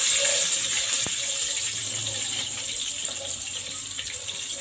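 Butter sizzling hard in hot frying oil in a nonstick pan: a loud, steady hiss that eases slowly.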